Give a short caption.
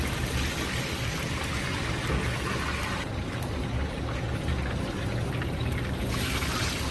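Fish deep-frying in a wok of hot oil, bubbling and sizzling steadily over a low rumble.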